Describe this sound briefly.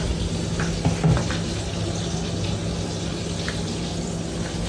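A steady low hum and an even hiss, broken by a few scattered clicks and knocks.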